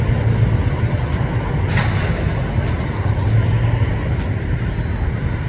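A steady low rumble of a vehicle engine running close by, with a noisy hiss over it.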